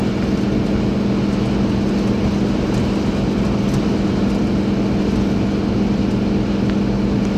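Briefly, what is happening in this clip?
Steady engine and road noise heard inside the cabin of a moving vehicle, with a constant low hum.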